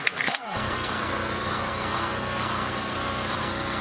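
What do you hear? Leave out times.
Pneumatic impact wrench hammering rapidly on a truck wheel's nuts.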